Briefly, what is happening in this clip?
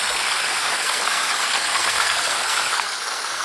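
Shallow water rushing and splashing down a small waterfall over calcium-carbonate rock, close to the microphone.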